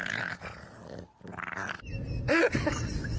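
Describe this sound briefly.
Two Shiba Inu dogs squabbling.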